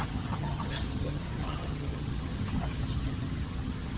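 Pencil writing on paper: faint, irregular scratches of the lead as the words are written, with one soft thump about half a second in.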